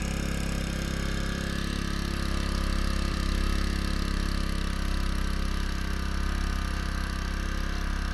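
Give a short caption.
Small single-cylinder Briggs & Stratton lawn-mower-type engine running steadily, driving the homemade kayak along with water spraying and splashing around the hull.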